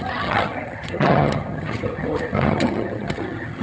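A sharp bang on wood about a second in, with a lighter knock just before it, from the wooden porch and steps. Faint voices murmur in the background afterwards.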